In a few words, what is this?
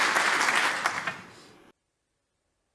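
applause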